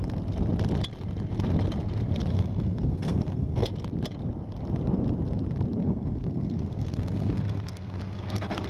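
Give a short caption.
Mountain bike ridden fast over rough dirt singletrack and gravel: tyres crunching on the ground and the bike rattling, with frequent sharp knocks from bumps, over a steady rush of wind on the microphone.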